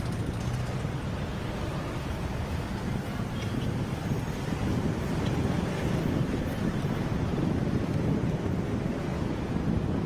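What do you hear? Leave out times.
Steady city traffic noise heard from a moving two-wheeler: the hum of vehicles all around mixed with road and wind noise, without horns or other sudden sounds.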